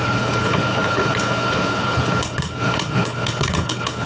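Ratchet of an Ollie Baker-type clock mainspring winder clicking as the crank is turned, once the mainspring's end has caught on the winding arbor and the spring is being wound up. Sharp single clicks begin about halfway through and speed up into a rapid, even run near the end.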